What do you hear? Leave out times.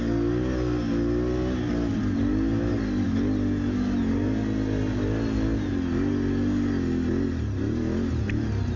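ATV engine running hard, its pitch rising and falling as the throttle is worked.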